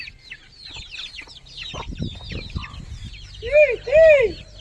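Chickens in a flock: chicks peeping constantly in quick, short, falling chirps. Two louder, short rise-and-fall calls come close together about four seconds in.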